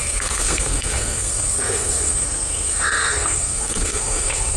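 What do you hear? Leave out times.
Steady high-pitched insect drone.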